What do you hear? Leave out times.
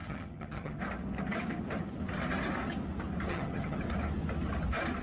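JCB 3DX backhoe loader's diesel engine running steadily while its backhoe bucket digs and drags through soil and stones.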